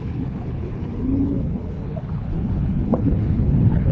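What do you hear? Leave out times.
Surf breaking and washing up a black volcanic sand beach, with wind buffeting the microphone.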